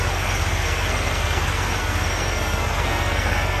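Heavy diesel engine idling steadily, a low, even, finely pulsing idle.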